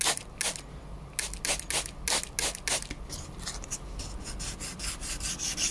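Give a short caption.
Wet sandpaper rubbed by hand over the painted handle of an old steel tailor's scissor. It starts as separate scraping strokes.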